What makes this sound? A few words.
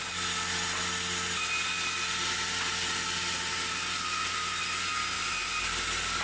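sawmill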